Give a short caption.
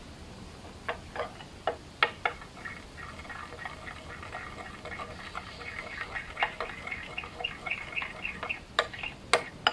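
A spoon stirring milk powder and water into a thick paste in a small bowl, tapping and scraping against the bowl.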